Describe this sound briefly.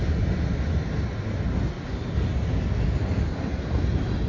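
Freight train cars rolling past close by: a steady rumble of steel wheels on the rails with some rhythmic clatter.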